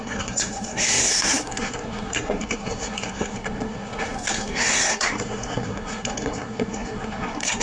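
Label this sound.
noodle slurping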